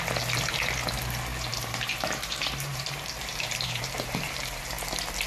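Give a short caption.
Battered shrimp deep-frying in hot oil in a wok: a steady sizzle dense with small crackles and pops.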